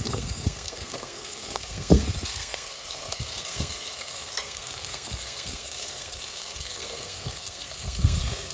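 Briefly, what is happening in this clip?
Dried squid pieces and onion-tomato masala sizzling in oil in a metal pot.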